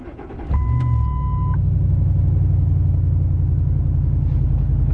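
A pickup truck's 5.4-litre three-valve V8 gasoline engine being started: the starter cranks for under a second, the engine catches, and it then runs loud and steady at idle. A steady beep of about a second sounds as it catches.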